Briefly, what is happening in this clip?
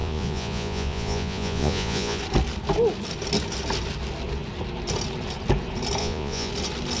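Rail bike rolling along a railway track: the steady rumble and hum of its guide wheels running on the steel rails.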